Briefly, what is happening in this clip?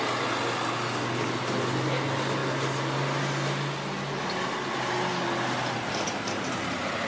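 Heavy diesel engine of a CCC garbage truck running, its pitch shifting up and down several times as the engine speed changes.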